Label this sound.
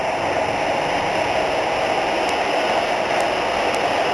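jet engine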